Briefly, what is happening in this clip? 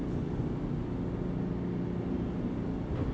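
Steady mechanical drone of a container gantry crane's machinery running during a heavy lift, with several steady low hums in it.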